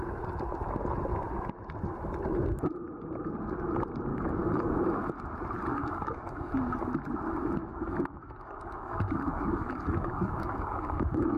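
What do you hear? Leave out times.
Underwater sound picked up by a snorkeler's submerged camera: water rushing and gurgling around the microphone.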